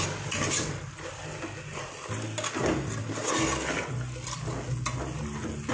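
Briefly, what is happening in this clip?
A metal spoon stirring and scraping a thick, wet masala of fenugreek leaves and tomato with yogurt in an aluminium pot, with a few sharp clinks against the pot's side and a light sizzle underneath.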